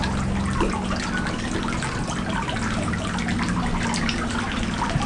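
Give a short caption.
Water lapping and trickling against a moored yacht's hull.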